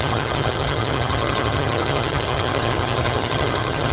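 Brother sewing machine running steadily at speed, stitching fabric in a fast, even run of stitches.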